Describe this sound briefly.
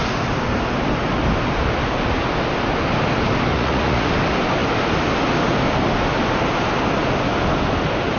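Steady rushing noise of wind on the microphone, with no distinct events.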